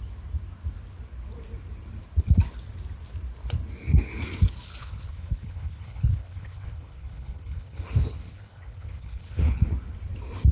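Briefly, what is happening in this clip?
Steady high-pitched drone of insects.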